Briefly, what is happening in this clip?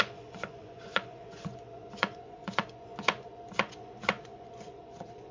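Chef's knife dicing peeled cucumber into small cubes on a plastic cutting board.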